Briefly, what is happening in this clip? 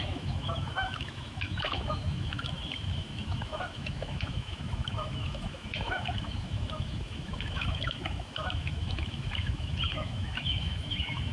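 Gentle river water lapping and trickling against shoreline rocks in small irregular splashes, over a steady low rumble, with faint high chirping throughout.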